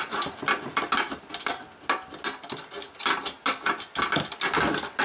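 A small connector on a circuit board being twisted loose by hand, giving a rapid, irregular run of metallic clicks and rattles; it is stiff to turn.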